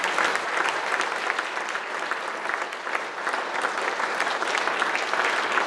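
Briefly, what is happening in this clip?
A congregation applauding, a dense patter of many hands clapping.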